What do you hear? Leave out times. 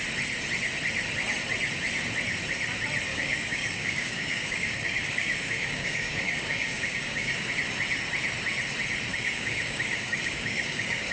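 Hanger-hook shot blasting machine running: a steady machine noise with a high, even whine on top.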